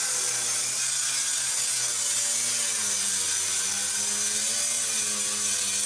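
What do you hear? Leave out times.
Angle grinder cutting through a school bus's sheet-metal side panel: a loud, continuous grinding whose pitch sags and wavers as the wheel bites.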